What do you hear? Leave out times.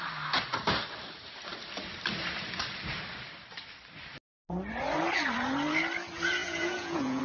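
Sports car engines and tyres across several cut-together scenes.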